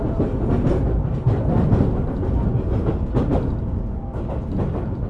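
Tobu Railway electric commuter train running, heard from inside the car: a steady rumble of wheels on rail, with irregular clacks as the wheels pass over rail joints and points.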